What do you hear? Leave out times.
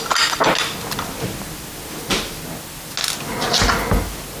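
Small metallic clicks and taps from an Allen wrench and the pistol's top-rail screws as they are backed out and set down on a wooden workbench.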